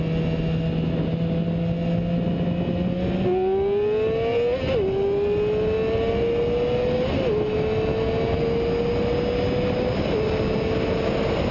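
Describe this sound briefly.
A vehicle's engine under way at highway speed, its note creeping slowly upward.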